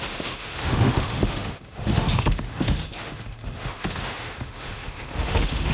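Rummaging by hand through rubbish in a bin: plastic bags crinkling and rustling, with irregular knocks and scrapes as loose items are shifted about.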